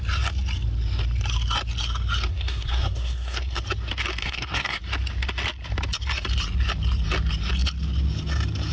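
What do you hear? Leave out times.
Ice being chewed close to the microphone: a dense, continuous run of sharp crunches and crackles.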